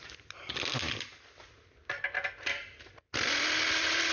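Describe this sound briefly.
Metal clinks and knocks of a socket being fitted onto a rusted exhaust flange bolt.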